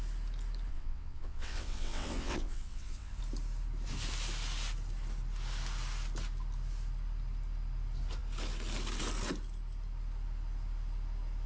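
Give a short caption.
Vehicle engine idling with a steady low hum throughout.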